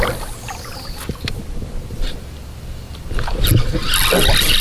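A cast with a spinning rod: a swish, then line hissing off the reel with a falling pitch over about a second. Small clicks follow, and near the end a few knocks with splashy, rustling noise.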